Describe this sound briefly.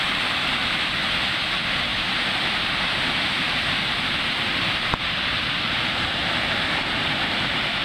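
Ocean surf breaking and washing up over sand and rocks: a steady, loud hiss of foam and churning water with no letup.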